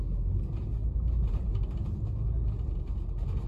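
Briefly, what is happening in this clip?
Onboard a city bus under way: a steady low rumble of the engine and road noise, heard inside the cabin.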